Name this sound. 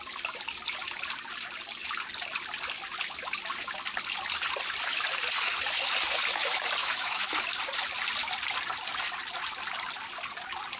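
water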